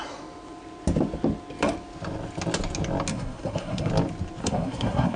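Bevel gears on a Sanford benchtop surface grinder's vertical feed, driven by a hand-spun handwheel. A few knocks about a second in as it starts, then the gears mesh with a steady, light clicking rattle.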